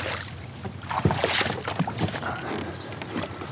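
Shallow water splashing and swishing among rocks as a plastic kayak is brought in to the riverbank, with a sharp knock of the hull about a second in.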